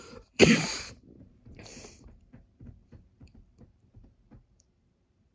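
A short, loud breathy voice sound, like a laugh or cough, about half a second in, followed by a run of faint, irregular soft clicks that stop near the end.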